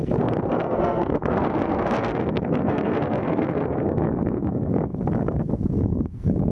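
Wind buffeting the microphone: a loud, uneven rush with a brief lull about six seconds in.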